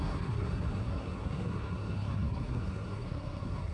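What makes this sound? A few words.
motorcycle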